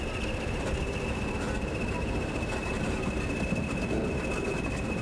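Pair of Class 20 diesel locomotives passing slowly close by, their English Electric V8 diesel engines running with a steady low rumble and a constant high whine.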